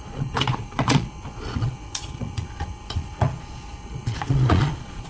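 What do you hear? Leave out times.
A flat screwdriver prying and scraping at a Rockwell Model 60 jigsaw's tightly sealed housing, with irregular clicks, knocks and clatter of metal parts.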